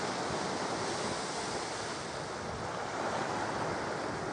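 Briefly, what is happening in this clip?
Sea surf washing onto a pebble beach.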